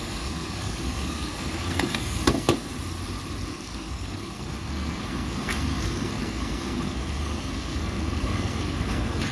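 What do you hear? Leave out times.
Hot oil sizzling steadily in a wok, with a few sharp metallic clinks of utensils against the pan.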